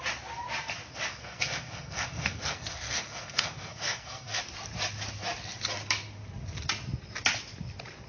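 Footsteps crunching on dry leaves and twigs, a quick irregular series of short crackles.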